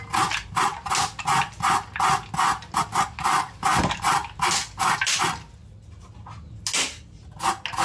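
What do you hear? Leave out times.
Raw cassava rubbed hard against a flat metal hand grater over a steel bowl, shredding it for sawut.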